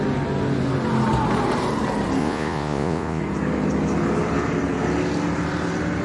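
Pack of street stock race cars at speed on a short oval, several engines running together and overlapping, loudest as the pack passes about a second in.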